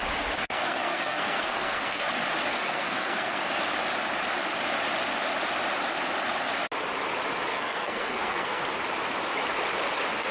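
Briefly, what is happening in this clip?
Shallow river water with a steady rush, and now and then short splashes of someone wading or working in the water.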